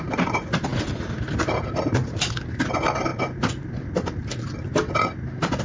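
Eggs being cracked one after another into a plastic mixing bowl: a quick, uneven run of sharp taps and clicks of shell against the rim.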